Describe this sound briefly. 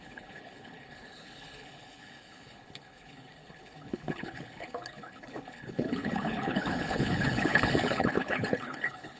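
A scuba diver's exhaled air bubbling out of the regulator, heard underwater. There are two loud bursts of bubbling.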